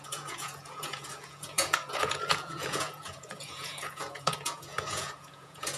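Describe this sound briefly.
A hand squishing and turning fish in a pot of damp fermented rice for kasam: uneven wet rustles and scrapes, with sharp knocks now and then as fish and fingers hit the side of the pot, over a steady low hum.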